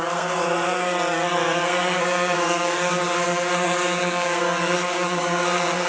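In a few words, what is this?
drone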